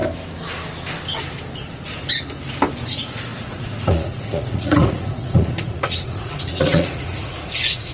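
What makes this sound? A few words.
lovebird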